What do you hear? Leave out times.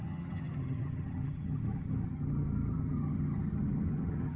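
Quad bike engine pulling hard up a sand dune, growing steadily louder as it approaches.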